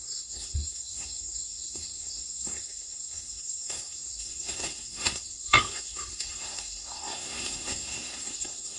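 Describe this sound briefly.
Forest insects chirring steadily in a high, finely pulsing drone.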